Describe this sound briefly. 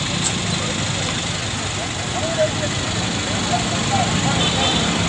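Many voices of a gathered crowd talking over one another, with a vehicle engine idling steadily beneath.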